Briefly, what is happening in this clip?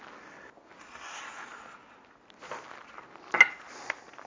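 Knife drawn along a wooden straightedge, slicing through black buffalo hide on a cutting mat in soft, scratchy strokes.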